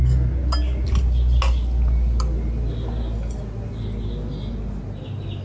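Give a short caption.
Spoon and dishes clinking during a meal, with a few sharp clinks.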